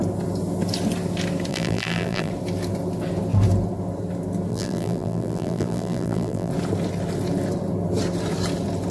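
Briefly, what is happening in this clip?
Fork stirring a thick, wet cauliflower fritter batter in a ceramic bowl, with scattered clicks as the fork knocks against the bowl, over a steady low hum.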